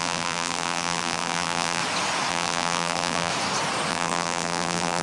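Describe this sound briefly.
Massed chatter of a huge flock of common starlings in a murmuration overhead, thousands of calls blending into one steady, high din.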